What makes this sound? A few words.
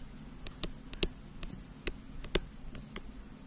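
stylus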